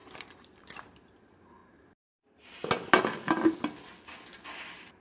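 A steel ladle clinking against the inside of a stainless-steel pressure cooker pot, then, after a short break, a cluster of metal clanks and scrapes as the Prestige pressure cooker lid is put on and closed.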